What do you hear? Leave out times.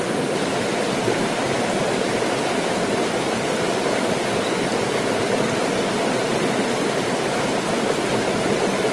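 Small mountain stream running over a low rocky cascade: a steady, unchanging sound of flowing water.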